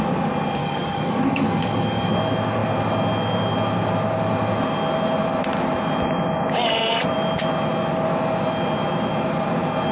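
Emco E25 TCM CNC turning centre standing idle with its spindle stopped: a steady machine hum with a faint high whine, a few light clicks, and a short burst of noise about seven seconds in.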